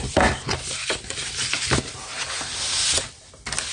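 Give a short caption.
Items being handled and set down on a table.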